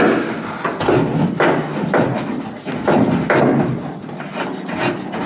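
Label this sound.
hammer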